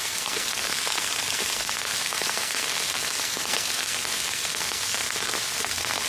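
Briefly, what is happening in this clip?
Steady rain falling on bamboo foliage, with many single drops ticking sharply through it.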